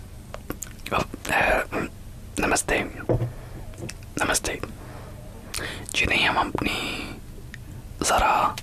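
A man whispering in short, breathy phrases close to the microphone, with faint mouth clicks between them.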